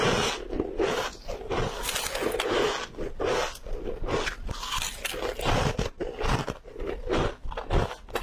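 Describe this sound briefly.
Close-miked biting and chewing of freezer frost and crushed ice: rapid, irregular crunches, one after another.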